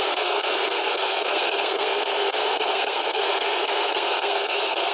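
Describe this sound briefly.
Spirit box sweeping through radio stations.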